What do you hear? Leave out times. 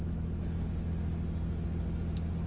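Helicopter's engine and rotor running steadily: a constant low, humming drone, with a few faint ticks.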